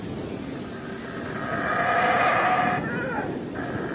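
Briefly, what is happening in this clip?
Jungle ambience.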